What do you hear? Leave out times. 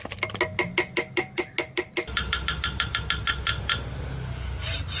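Quick rubbing and scraping strokes on wood in several bursts, as when a wooden axe handle is shaped or smoothed by hand.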